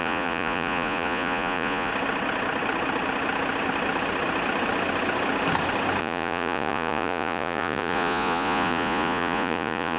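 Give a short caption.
Diesel engine of a Mercedes-Benz Atego fire-brigade equipment truck idling.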